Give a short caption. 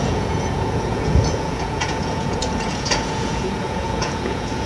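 Steady background noise of an outdoor construction site.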